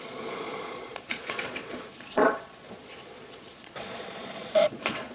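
Hands handling a watch and its case on a desk, with a sharp knock about halfway through. Twice, once near the start and once late on, a camera's autofocus motor whirs briefly as the lens hunts for focus.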